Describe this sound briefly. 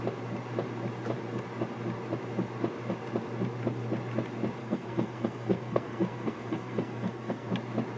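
Vintage KitchenAid direct-drive top-load washing machine in its agitate cycle: a steady motor hum under a regular pulsing slosh of water and clothes with each stroke of the large finned agitator.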